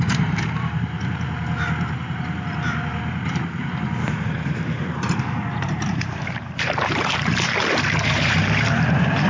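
Old Kubota tractor's diesel engine running steadily under load while pulling a disc plough, heard from a distance as a low, evenly pulsing rumble. From about six and a half seconds in, a louder rustling noise joins it.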